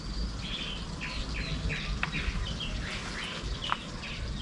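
Small birds chirping: a run of short, falling chirps, about three a second.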